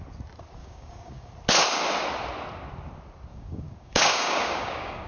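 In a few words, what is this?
pistol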